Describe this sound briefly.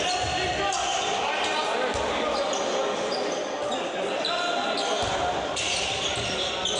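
A handball bouncing on a wooden sports-hall floor, echoing in the large hall, with voices talking and calling throughout.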